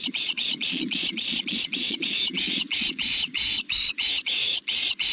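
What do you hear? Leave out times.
Juvenile osprey food calling.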